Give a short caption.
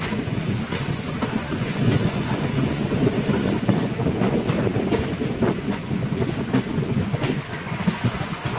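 Train running along the track: a steady rumble with the wheels clicking and clacking over the rails.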